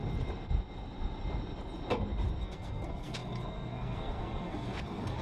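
Steady low rumble of wind buffeting the microphone over the idling outboard motors of an offshore fishing boat, with a faint steady whine and a few short knocks.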